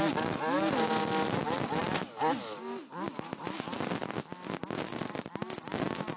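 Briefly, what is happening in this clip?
Husqvarna 542RBS backpack brush cutter's two-stroke engine running under load while cutting grass, its pitch rising and falling again and again as the throttle is worked.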